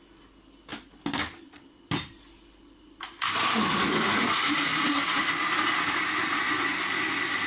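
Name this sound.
blender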